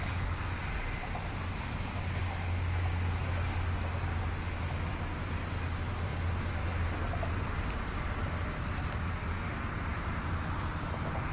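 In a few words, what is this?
wind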